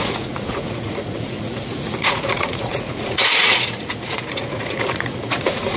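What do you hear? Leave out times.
Hand-worked toy front-end loader scooping crushed gravel and tipping it into a toy haul truck: irregular scraping and crunching of small stones, with rocks clattering into the truck's bed.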